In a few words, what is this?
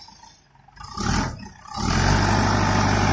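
backhoe loader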